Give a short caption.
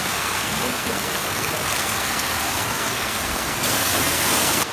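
Heavy rain pouring onto a flooded street, a dense steady hiss.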